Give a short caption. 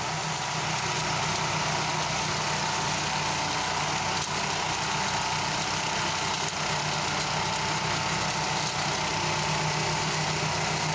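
Orec AHRC662 walk-behind flail mower running steadily under load, its engine and spinning flail rotor cutting through tall weeds and brush.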